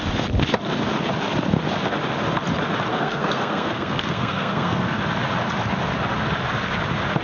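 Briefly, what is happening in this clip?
Wind buffeting the microphone of a camera riding on a fat-tire e-bike.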